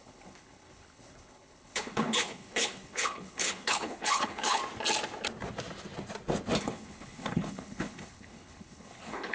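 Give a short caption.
Hand work on a car's headlamp assembly: irregular clicks, knocks and scrapes of tools and hard plastic parts being handled.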